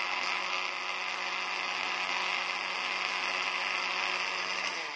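Electric blender motor running steadily as it purées a thin garlic, vinegar, lemon and chili sauce, a steady whirring hum; near the end it is switched off and starts to wind down.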